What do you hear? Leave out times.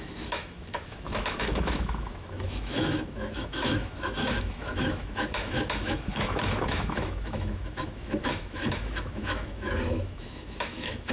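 Drawknife shaving the outside of a green-wood bowl blank: a continuous run of irregular scraping, slicing pulls of the blade through the wood, with sharp clicks here and there.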